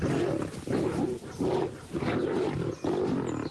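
Several lions snarling and roaring over one another in rapid, overlapping bursts: lions fighting over a fresh kill.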